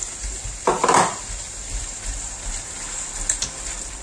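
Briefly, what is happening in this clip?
Kitchen handling noises.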